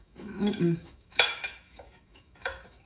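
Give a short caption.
Cutlery clinking against a dish.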